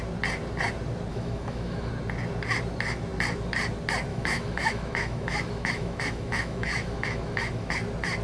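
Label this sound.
file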